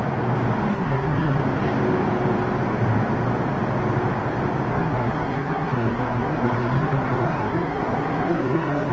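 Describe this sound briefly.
Steady low hum with an even hiss of background noise, with no distinct events: room tone.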